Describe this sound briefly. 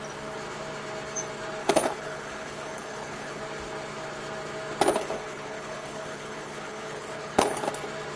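1955 Logan 11x36 metal lathe running with a steady hum while an inside chamfer tool in its collet cuts the mouths of .308 Winchester brass cases.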